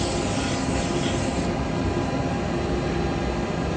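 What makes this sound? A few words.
wood lathe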